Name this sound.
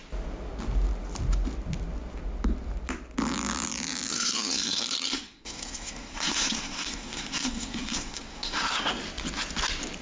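electric motor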